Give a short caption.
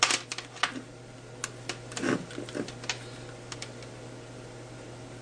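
Handling noise from a pair of cheap wired headphones: a rustle.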